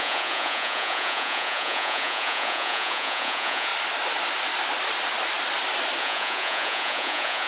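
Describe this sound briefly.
Steady, even rushing of a stream's running water.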